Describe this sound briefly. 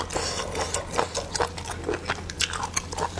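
Close-miked chewing and sucking of river-snail meat picked from the shell with a toothpick, with many short wet clicks and smacks.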